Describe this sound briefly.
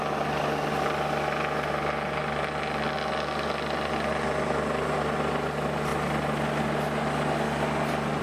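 Helicopter flying over the valley, its rotor and engine drone steady and loud. It is a red-and-white rescue helicopter, apparently come to search the river for someone swept away.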